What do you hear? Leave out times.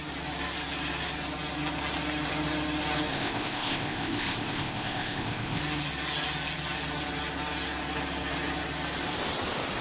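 Compact tractor's engine running steadily while its front-mounted rotary wire/bristle weed brush scrubs paving stones, a hiss over a steady engine hum.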